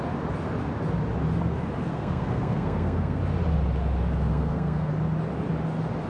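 City street traffic: a steady wash of road noise with a motor vehicle's low engine hum that grows louder in the middle and fades near the end, as the vehicle passes close by.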